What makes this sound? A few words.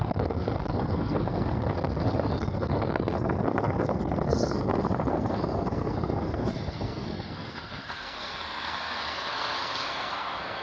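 car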